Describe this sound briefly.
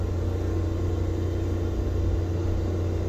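Škoda ForCity Smart Artic tram running, heard from inside the passenger car: a steady low rumble from the running gear and motors.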